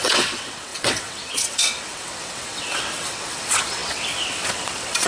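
About six short, sharp knocks and clinks at uneven intervals, the loudest about five seconds in.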